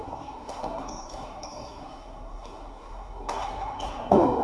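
Floorball play echoing in a sports hall: sharp clacks of sticks and the plastic ball, a few short high sneaker squeaks on the court floor just after a second in, and a loud bang near the end.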